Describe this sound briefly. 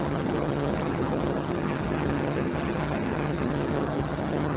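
Radio-controlled model airplane's motor and propeller running loud, heard from a camera on the plane and mixed with wind rush on the microphone.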